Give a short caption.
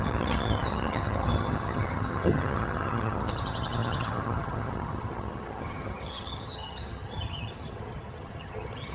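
A road vehicle passes by.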